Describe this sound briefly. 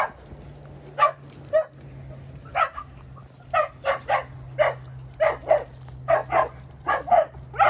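A dog barking over and over in short, sharp barks, irregular and sometimes in quick pairs or runs.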